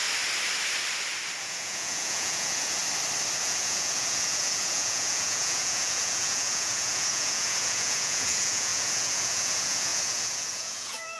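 Water pouring over a dam's spillway crest and crashing into the pool below, a loud, steady rush. The sound shifts slightly in character about one and a half seconds in and fades near the end.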